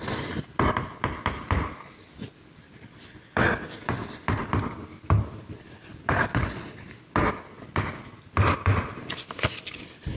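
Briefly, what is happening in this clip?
Writing on a board: an irregular run of short taps and scratches with brief pauses between strokes.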